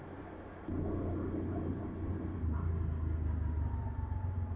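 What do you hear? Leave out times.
Motorcycle engine running as the bike rides along.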